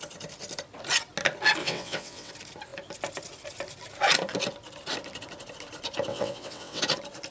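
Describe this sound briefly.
Brush bristles scrubbing a dirty amplifier circuit board, a steady run of quick scratchy strokes over the board and its components.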